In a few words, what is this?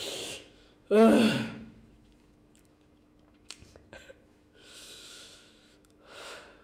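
human voice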